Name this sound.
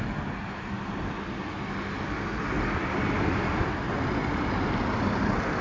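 vehicle engine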